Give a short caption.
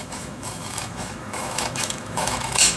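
Scissors snipping through the edge of a laminated plastic pouch in short, separate cuts.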